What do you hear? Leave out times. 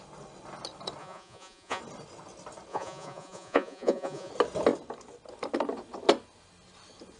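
Clicks, taps and rubbing as the recoil starter assembly of a Victa Power Torque two-stroke mower is fitted back onto the engine by hand, with its new starter O-ring in place.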